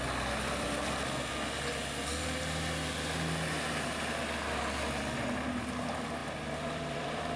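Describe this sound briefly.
1998 New Holland LX665 skid steer's turbocharged diesel engine running under load as the loader drives and turns, its speed rising and falling.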